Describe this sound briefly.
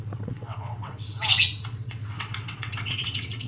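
Fischer's lovebird giving scattered sharp chirps.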